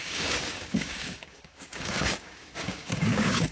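Box cutter slicing the packing tape on a cardboard box, then the cardboard flaps being pulled open: several scraping, rustling strokes with a few sharp clicks.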